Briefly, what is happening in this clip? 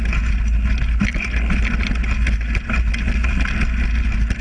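Mountain bike rolling fast downhill over a dirt trail covered in dry leaves: a steady, loud low rumble of wind on the microphone and tyre noise, with frequent short clicks and rattles from the bike over bumps.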